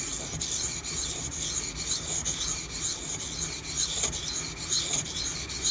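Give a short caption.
Steel blade of a Ganzo 440C folding knife scraping back and forth in repeated sharpening strokes on a 1000-grit Nubatama Ume whetstone, with a few brief pauses between sets of strokes.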